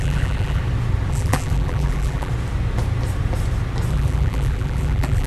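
Stylus pen lightly scratching and tapping on a Wacom drawing tablet, with a few faint clicks, over a steady low hum.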